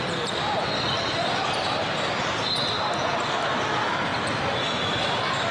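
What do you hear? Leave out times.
Basketballs bouncing on a hardwood court in a large hall, over a steady din of many voices, with short high squeaks scattered through.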